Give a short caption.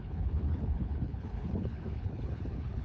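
A vehicle driving along a rough gravel road: an uneven low rumble, with wind buffeting the microphone.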